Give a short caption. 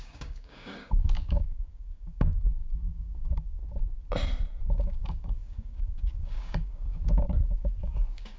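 Handling noise of a camera or microphone being moved about.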